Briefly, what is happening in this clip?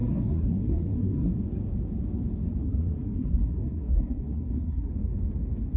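Cabin sound of a Boeing 737 MAX 8 rolling on the ground just after landing: a steady low rumble of its CFM LEAP-1B engines and wheels that slowly quietens as the jet slows to taxi speed.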